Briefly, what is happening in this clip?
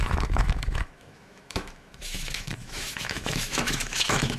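Clear plastic packet crinkling and crackling as it is handled and pulled off a set of plastic highlighter markers, with sharp clicks.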